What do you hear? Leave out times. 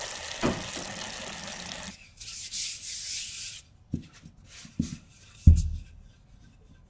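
Apple pieces cooking in caramel in a stainless-steel pan, sizzling steadily with the light scrape and tap of a spatula stirring them.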